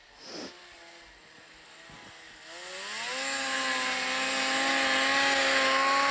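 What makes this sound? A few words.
snowmobile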